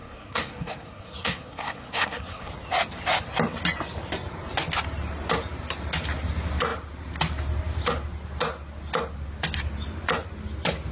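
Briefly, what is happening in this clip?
A heavy cleaver chopping into the husk of a young green coconut on a wooden chopping block.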